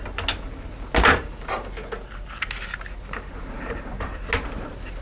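An Ethernet patch cable's RJ45 plug being pulled from a patch panel jack and clicked into another, with faint rustling of the cable bundle. A few short clicks, the sharpest about a second in and again about four and a half seconds in.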